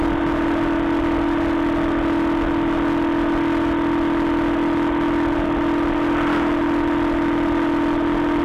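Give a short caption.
Benzer Yankee 50cc moped's 139FMB single-cylinder four-stroke engine running at a steady cruise, holding one unchanging drone. A rushing noise of wind and road lies under it.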